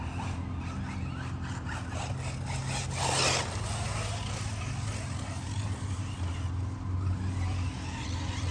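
Electric RC off-road buggy running on a dirt track, its motor whine rising and falling with the throttle over a steady low hum. A loud rushing noise comes about three and a half seconds in.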